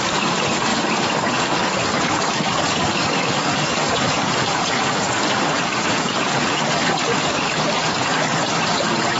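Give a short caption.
Steady, even hiss of outdoor background noise, unchanging throughout.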